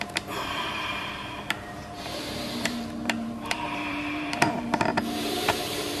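A person breathing out hard in time with alternating dumbbell curls, a breath about every second and a half, with scattered light metallic clicks from the loose plates of the dumbbells.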